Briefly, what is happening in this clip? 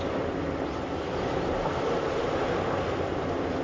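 Toyota 4Runner crawling along a rocky dirt trail: steady engine and tyre noise with wind on an outside-mounted microphone.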